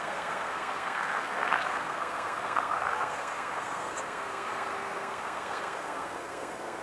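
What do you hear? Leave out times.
Steady outdoor waterside ambience, a hiss-like wash of background noise that swells a few times.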